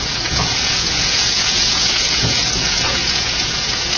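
Chopped bacon and onion sizzling steadily in a skillet over a gas flame, the onions nearly golden, with a few light strokes of a spatula stirring them.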